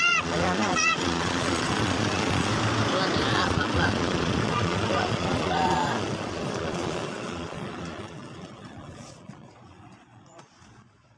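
Street traffic noise as a minibus pulls up and is boarded, with brief voices shortly after the start and again around five and a half seconds in. The sound fades out steadily over the last few seconds.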